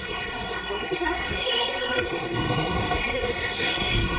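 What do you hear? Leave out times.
Emergency vehicle's two-tone siren, switching steadily back and forth between a high and a low pitch and growing louder as it approaches.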